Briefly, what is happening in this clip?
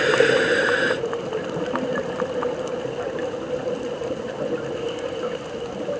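Scuba diver's breathing underwater.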